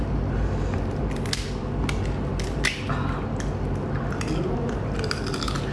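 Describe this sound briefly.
Close-up eating sounds: scattered crackling crunches and mouth clicks as a large fried prawn is bitten into and chewed, shell and all.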